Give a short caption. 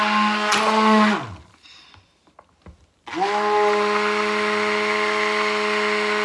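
Stick blender running in a plastic cup of cold process soap batter in two bursts.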